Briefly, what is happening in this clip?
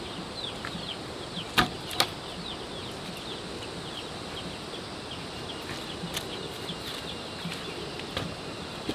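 Scattered sharp knocks of heavy stones being set down and shifted against one another at the base of a bamboo fence. Behind them, short high bird chirps repeat constantly.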